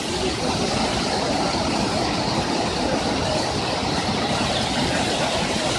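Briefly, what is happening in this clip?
Floodwater rushing and churning over rocks through a breached causeway, a steady, unbroken rush of turbulent water.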